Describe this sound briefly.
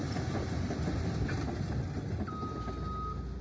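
Cat D5 bulldozer's diesel engine running and its tracks clattering as it moves on loose gravel.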